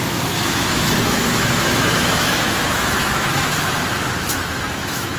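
Motor traffic on a narrow city street: a steady noise of passing vehicles' engines and tyres, swelling a little about a second in.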